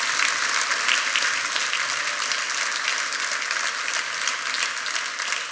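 Audience in a concert hall applauding steadily, the clapping slowly dying down near the end.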